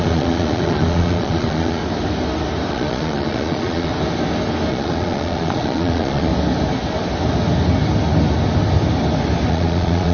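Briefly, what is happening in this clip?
Steady low rumble of background noise with indistinct voices mixed in.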